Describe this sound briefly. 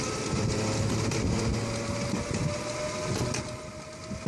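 Home-built electric rail kart running on its two 500 W electric motors.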